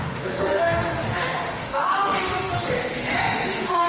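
Young players' voices calling out across an echoing sports hall, loudest about two seconds in and again near the end, with a basketball bouncing on the wooden court floor.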